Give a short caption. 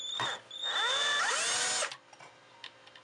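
Power drill with a star bit spinning in two short runs to back out the actuator stop screw of an old hard drive.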